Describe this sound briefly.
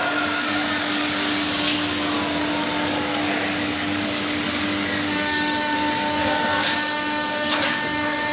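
Three-spindle CNC router running: its 3.5 kW air-cooled spindles give a steady high whine, while the axis servo motors add whines that slowly rise and fall in pitch as the gantry moves.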